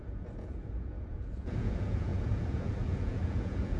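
Car cabin noise: a quiet low hum from the stopped car, then an abrupt jump to louder steady road and tyre noise as the car drives along a highway.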